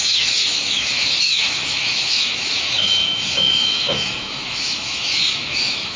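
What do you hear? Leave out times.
Many small birds chirping and singing at once: a dense chorus of quick, overlapping high calls.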